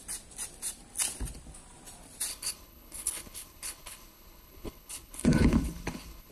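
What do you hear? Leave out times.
A knife cutting and scraping into a peeled mango held in the hand: short rasping strokes, broken by about five dull knocks.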